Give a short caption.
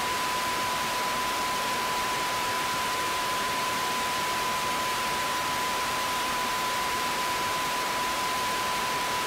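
Loud, steady static hiss with a continuous single-pitch beep tone held over it, unchanging throughout.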